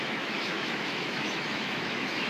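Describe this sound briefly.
A huge flock of birds chirping all at once, a dense, continuous chatter of countless overlapping calls that holds steady throughout.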